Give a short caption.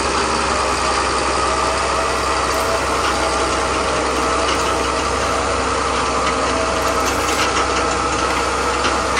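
A steady engine-like drone, like a motor idling, runs throughout without changing.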